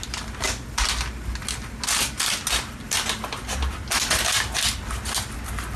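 A hand rubbing olive oil onto stuffed eggplant slices on a parchment-lined tray: irregular light crackles and taps, in clusters about one and a half seconds in and again about three and a half seconds in.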